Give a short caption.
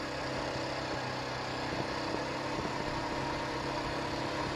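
K-Lion Santa 200 quad bike's engine running steadily at low speed while riding.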